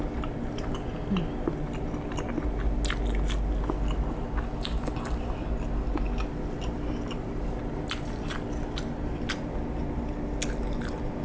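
A person chewing a mouthful of boiled jumbo shrimp close to a clip-on microphone: irregular clicks and smacks of the mouth over a faint steady hum.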